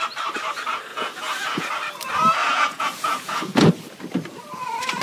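Chickens clucking and squawking in short, broken calls, with one sharp knock about three and a half seconds in.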